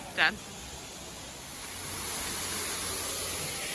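Outdoor street ambience: a steady rushing noise with a low hum under it, which swells about halfway through.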